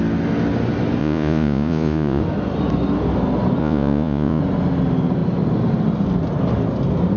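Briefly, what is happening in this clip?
Onboard sound of a 9FF-tuned Porsche 911 GT3 RS's turbocharged flat-six at full throttle, heard from inside the cabin.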